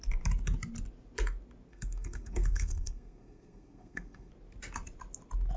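Typing on a computer keyboard: short runs of quick keystrokes broken by brief pauses, with a quieter stretch of about a second before a few more keystrokes near the end.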